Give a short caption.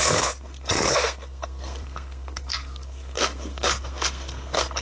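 A person slurping instant jjajang cup noodles, in about eight loud sucking bursts at irregular intervals, with chewing between them.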